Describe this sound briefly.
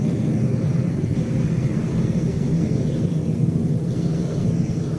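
A steady low rumble of outdoor background noise, with no distinct events.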